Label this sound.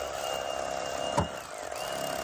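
fillet knife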